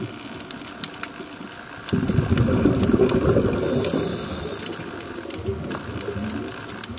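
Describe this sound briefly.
Underwater sound picked up by a camera in its housing: a steady hiss with scattered sharp clicks, the crackle of snapping shrimp on the reef.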